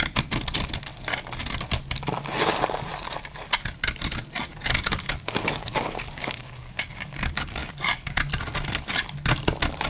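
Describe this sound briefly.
Dry soap being cut with a snap-off utility knife blade: a dense, crisp crackling and scraping as the blade shaves and breaks off brittle flakes and chunks.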